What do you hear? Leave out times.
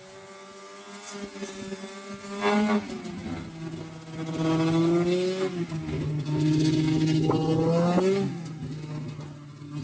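2005 Arctic Cat Sabercat snowmobile engine running under way.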